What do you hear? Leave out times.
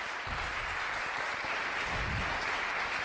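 Audience applauding, a dense even clapping.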